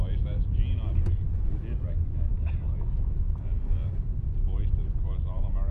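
A car's engine and road noise as a steady low rumble, with an old-time radio broadcast of talking voices over it, thin and indistinct.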